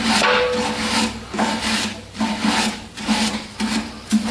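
Hand wire brush scrubbing the steel belt sheave and bushing on a fan shaft, in quick repeated strokes, a little under two a second, cleaning off caked belt dust.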